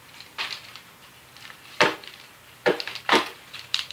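Plastic toy lightsaber pieces being handled and fitted together: a handful of short clicks and knocks, the loudest about two seconds in and several more close together in the last second or so.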